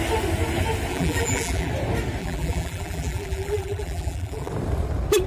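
Diesel dump truck engines running low and steady as the trucks crawl past. A short, sharp loud burst comes near the end.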